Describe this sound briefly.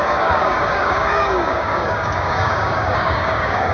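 Basketball game crowd in a large arena: many voices chattering and calling out, with the dull thuds of a basketball being dribbled on the hardwood court.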